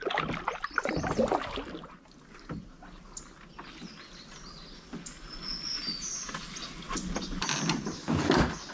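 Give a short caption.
Canoe being paddled in to shore: irregular paddle strokes and water sloshing against the hull.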